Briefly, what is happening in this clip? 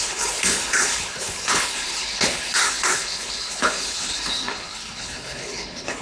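Shredded vegetables sizzling in hot oil in a wok while being stir-fried, with a metal ladle knocking and scraping against the wok in irregular strokes.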